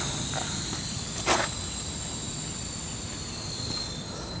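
Air hissing out of a tire's open valve stem with the Schrader valve core removed, slowly fading as the tire goes flat. A single sharp click about one and a half seconds in.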